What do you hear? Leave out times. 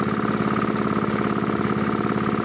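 Small single-cylinder diesel engine running steadily at a constant speed, driving a water pump while the pump is being primed with water.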